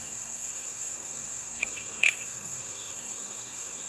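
Steady high-pitched insect chorus in summer woods, with a few short chirps about two seconds in.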